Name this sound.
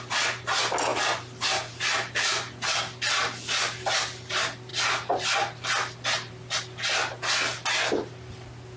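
rubbing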